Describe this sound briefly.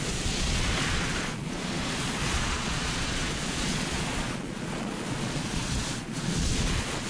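Terry-cloth towel rubbing over wet hair: a rustling, hiss-like scrubbing that swells and eases with each pass of the hands.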